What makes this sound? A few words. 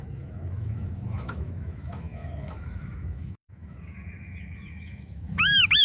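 babbler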